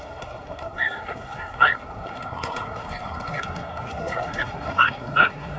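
Young Dutch Shepherd puppies yipping and whining in short, wavering, high-pitched squeals. The loudest come a little under two seconds in and twice around five seconds in.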